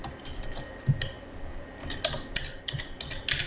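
Typing on a computer keyboard: a run of irregularly spaced keystrokes.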